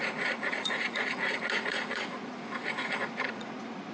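Glass Erlenmeyer flask being swirled on a hot plate's top, its base scraping and ticking irregularly against the surface, over a steady low hum.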